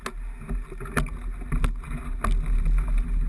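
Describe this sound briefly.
Heavy, uneven wind and vibration rumble on a handlebar-mounted GoPro HD HERO2 as a mountain bike rides along rough park paths.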